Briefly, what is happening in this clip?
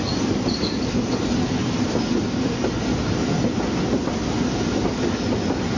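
Open-sided excursion passenger car rolling on the rails: a steady rumble with the wheels knocking over rail joints.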